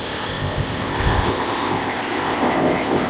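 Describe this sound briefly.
Sea surf washing against the rocks of the shore, with wind buffeting the microphone.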